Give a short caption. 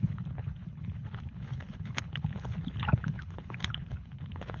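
Muffled sloshing and gurgling of sea water around a camera moved in and out of the water, with scattered splashes and pops.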